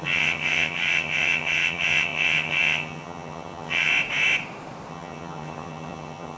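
An animal's harsh call repeated about three times a second, eight in a row, then two more after a short pause, over a steady rushing background.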